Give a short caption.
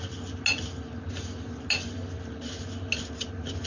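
A metal fork clinking against a ceramic dish and scraping and rustling through breadcrumbs, quiet.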